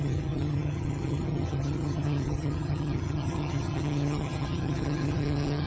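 Quad bike (ATV) engines running as several of the bikes drive past close by, one after another.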